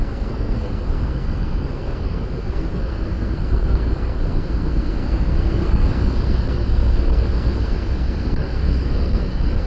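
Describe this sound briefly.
Wind buffeting and road noise on the microphone of a rider on an automatic scooter moving through traffic, a loud steady rumble that rises and falls, with the engine's hum faintly underneath.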